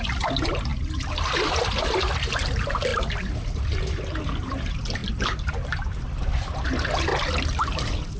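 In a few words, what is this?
water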